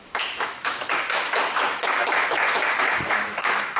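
A small seated audience clapping in welcome. The applause starts about a third of a second in and dies away near the end.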